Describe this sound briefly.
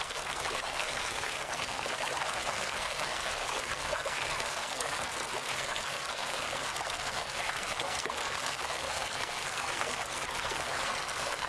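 Steady, even rushing noise with no breaks or changes, water-like in character and thin in the low end.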